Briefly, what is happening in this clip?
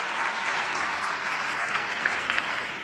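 Audience applauding after a competitor is announced.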